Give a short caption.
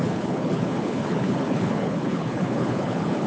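Steady cabin noise inside a KC-10 tanker in flight: even rushing airflow and engine noise with no distinct tones, unchanging throughout.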